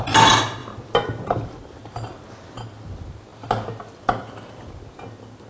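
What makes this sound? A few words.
cookware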